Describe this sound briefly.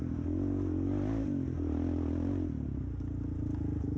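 Small single-cylinder ATV engine at race pace, its pitch climbing and dropping again and again as the throttle is worked and gears change. Clatter from the quad running over the rough dirt trail goes on underneath.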